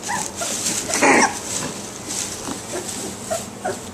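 Border collie puppies whimpering with short, faint, high squeaks, and one louder, harsher cry just over a second in.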